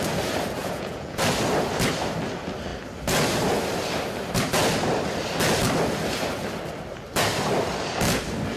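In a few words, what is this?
fireworks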